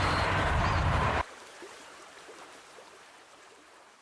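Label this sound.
ambient noise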